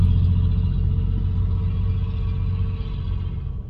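Low, steady rumble of a car heard from inside its cabin, with an engine hum underneath, gradually getting quieter.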